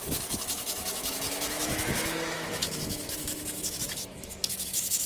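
Wire brush scrubbing a metal door hinge on wet concrete in quick back-and-forth strokes, scouring off paint softened by paint stripper.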